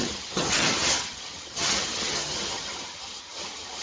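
Thin plastic drop cloth rustling and crinkling as it is pulled off and bunched up by hand, in uneven surges that are loudest about a second in and die down toward the end.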